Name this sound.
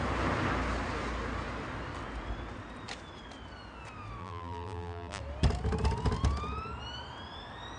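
siren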